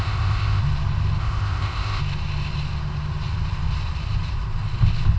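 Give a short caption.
Wind buffeting the microphone of a bicycle-mounted action camera over the steady rumble of tyres on asphalt.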